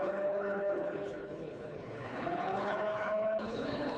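Limousin cattle mooing: two long moos, the second cut off suddenly about three and a half seconds in.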